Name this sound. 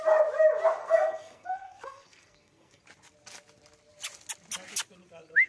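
puppy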